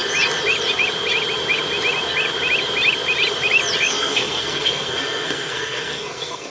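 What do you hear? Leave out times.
Wetland ambience.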